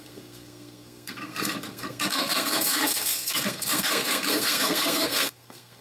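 Hacksaw cutting through a thin metal pinwheel shaft. A few light strokes start about a second in, then a run of louder, quick back-and-forth strokes, which stops suddenly near the end.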